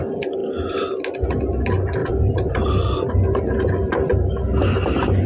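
Small, irregular clicks and ticks of a screwdriver and wire being worked at the brass terminal screws of a plastic modular two-way switch, with one louder click a little after three and a half seconds in. A faint low hum runs beneath from about a second in.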